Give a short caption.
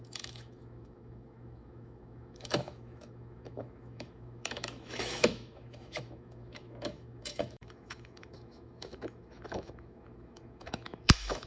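Paper-crafting sounds: a sliding paper trimmer cutting a card print, with scrapes and clicks of the blade carriage and paper.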